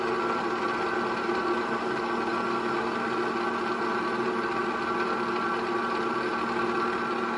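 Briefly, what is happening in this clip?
Abrasive grinding wheel grinding the hard-faced flights of an oil expeller worm, metal on stone, with the grinder running at a steady, even pitch and no breaks.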